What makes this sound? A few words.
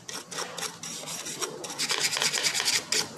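toothbrush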